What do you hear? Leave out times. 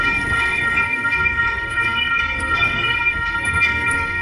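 Railroad grade-crossing bell ringing steadily and rapidly while freight cars roll past with a low, steady rumble of wheels on rail.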